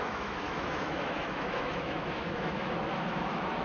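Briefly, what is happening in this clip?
Jet airliner engines, a loud steady rumble and roar of engine noise.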